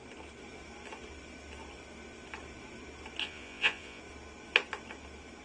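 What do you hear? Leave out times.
Screwdriver driving a screw that fixes a stand leg to the back of a TV: faint ticks and clicks as it turns.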